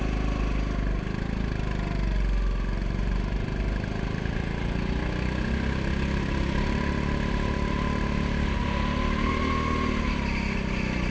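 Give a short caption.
Go-kart engine heard from on board at racing pace, its pitch falling as the driver lifts for each corner and climbing again on the throttle, over a steady low rumble.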